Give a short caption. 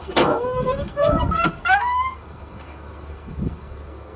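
Ford 4.6L V8 idling steadily with a low hum.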